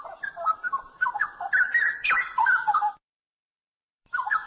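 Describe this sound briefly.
Straw-headed bulbul (cucak rawa) singing continuously in full voice, a dense run of rapid whistled phrases.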